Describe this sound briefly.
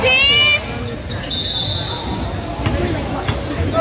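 Basketballs bouncing on a hardwood gym floor in a large gym, mixed with people's voices and occasional shouts.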